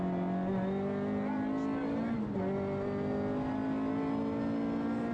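Rally-prepared Honda Civic engine running hard under load, heard from inside the cabin, its pitch climbing steadily. The pitch dips briefly about two and a half seconds in and again near the end, then climbs once more.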